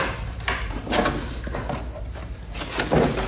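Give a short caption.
A few short knocks and clatters of a plastic wall-clock case being handled and turned over.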